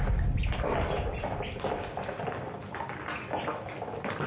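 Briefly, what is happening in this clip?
Ducklings paddling and dabbling in a plastic basin of water: soft splashes and small drips.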